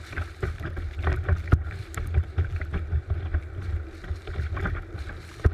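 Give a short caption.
Kiteboard skimming over choppy water, heard through a board-mounted GoPro: a constant low wind rumble on the microphone with crackling spray and water slaps against the housing.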